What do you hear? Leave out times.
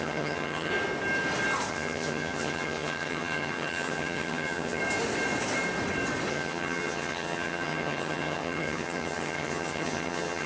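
Covered grain hopper cars of a freight train rolling past close by: a steady rumble of steel wheels on rail, with scattered clicks as wheels cross rail joints and a steady high-pitched whine over it.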